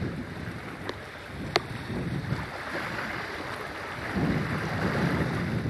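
Wind buffeting the microphone over ocean surf washing in, with a sharp click about one and a half seconds in.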